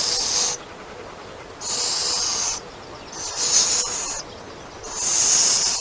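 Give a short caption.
Little owl owlets giving repeated rasping hisses, the chicks' food-begging call.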